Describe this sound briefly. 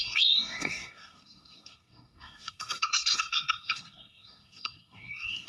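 Malaysian pied fantail singing: loud bouts of rapid, chattering chirps and whistled notes, four of them, with softer scattered chirps in between.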